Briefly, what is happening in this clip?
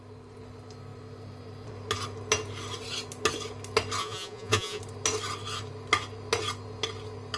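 Whole spices sizzling in butter and oil in a metal kadai over a steady low hum.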